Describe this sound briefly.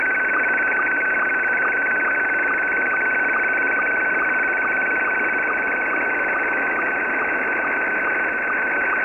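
Slow-scan television (SSTV) image signal in Scottie 1 mode, received in lower sideband on shortwave and weak under heavy static hiss. It is a steady warbling tone, with fainter tones above it and faint regular ticks as each picture line is sent.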